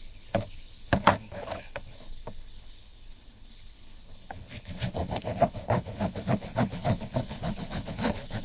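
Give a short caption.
Knife scraping and clicking as a catfish carcass is cleaned out along the spine: scattered strokes.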